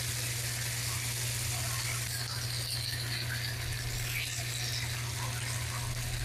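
Beef chuck chunks sizzling faintly and steadily as they sear in smoking-hot smoked tallow in a cast iron pan, with a few small taps as the pieces are turned.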